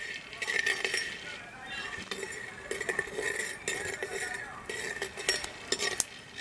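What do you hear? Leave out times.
A steel ladle stirring peanuts roasting in an earthen clay pot: the nuts rattle and clink against the pot and the spoon in many short, sharp clicks, with scraping strokes of the ladle.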